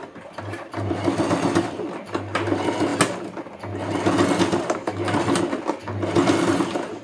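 Domestic electric sewing machine stitching along a fabric edge. It starts about half a second in and runs in several spells with short pauses between them, then stops near the end.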